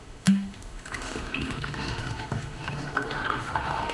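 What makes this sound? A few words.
bathtub drain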